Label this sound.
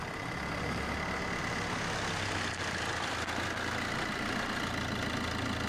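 car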